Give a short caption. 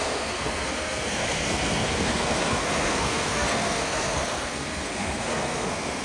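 Calm Black Sea surf.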